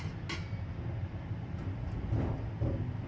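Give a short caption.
Busy restaurant kitchen at the stove.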